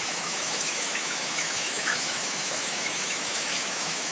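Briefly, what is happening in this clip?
Steady rain falling on trees and wet ground: an even, constant hiss with scattered single drops plinking and splatting now and then.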